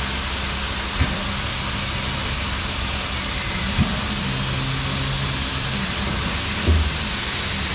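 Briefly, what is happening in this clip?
Steam locomotive 3801 hissing steadily as steam vents around its front end.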